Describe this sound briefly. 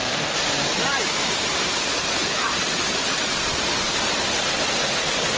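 Waterfall, falling water rushing steadily and evenly, with faint voices now and then.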